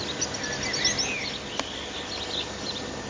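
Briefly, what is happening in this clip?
Small birds chirping and singing in short, scattered calls over a steady background hiss and a faint steady hum.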